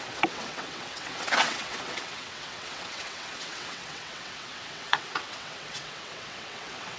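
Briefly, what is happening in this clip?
A blade chopping through leafy undergrowth.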